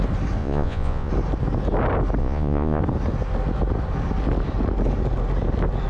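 Wind buffeting the microphone of a camera on a road bike moving at about 45 km/h: a loud, steady rumble.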